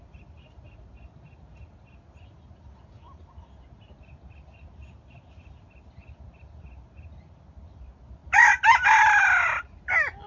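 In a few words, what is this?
rooster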